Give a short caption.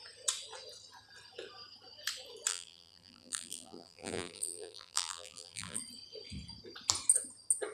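Eating rice and curry by hand from a steel plate: wet squishing as fingers mix and scoop the rice, with chewing and lip smacks. Sharp clicks and smacks come at irregular intervals throughout.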